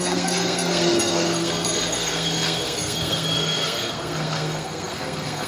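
Busy street ambience: traffic and background chatter of passers-by, with a low hum that breaks off and resumes several times.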